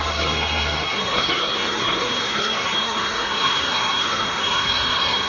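Electric heat gun blowing steadily with a thin, even whine, used to heat-shrink window tint film to the curve of a windshield. A low hum underneath drops out about a second in.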